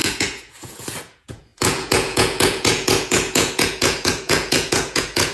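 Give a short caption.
Small hammer rapidly striking the stamped metal frame of an old intercom speaker, bending the frame inward.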